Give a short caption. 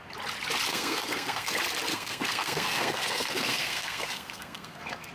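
Large dog pawing and splashing in the water of a shallow kiddie pool.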